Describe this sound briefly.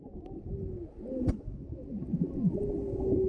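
Muffled underwater sound of water gurgling and bubbling around a submerged GoPro action camera, with many short wavering bubble tones.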